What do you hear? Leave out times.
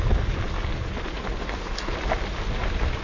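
Wind buffeting the microphone of a bicycle-mounted camera while riding along a trail, a heavy steady rumble with scattered light crackles from the tyres rolling over the trail surface.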